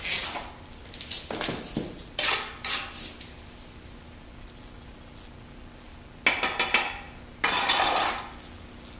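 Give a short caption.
Steel brick trowel scraping mortar and clinking against brick, in bursts of quick strokes with short pauses between them.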